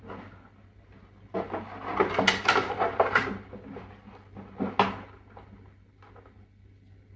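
Gaff tape being pulled and pressed onto a cardboard box: a rustling stretch of tape and cardboard handling beginning about one and a half seconds in and lasting about two seconds, with a few light clicks and a sharp knock about four and a half seconds in.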